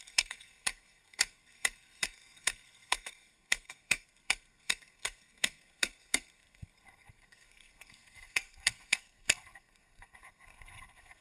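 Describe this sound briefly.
Paintball markers firing.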